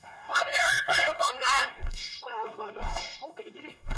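A woman shouting angrily in a quarrel, her voice swinging up and down in pitch, with a few short low thuds between her words.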